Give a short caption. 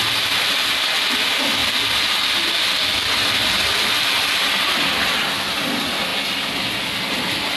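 Oodan fish sizzling loudly in hot frying oil.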